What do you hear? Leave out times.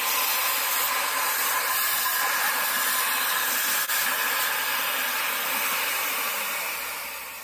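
Shop vac and CNC mill spindle running steadily as an end mill cuts a foam block.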